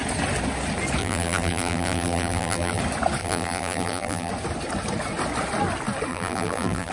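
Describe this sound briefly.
Pedal-driven paddle boat's paddle wheel churning the water as it is pedaled: a steady splashing and gurgling.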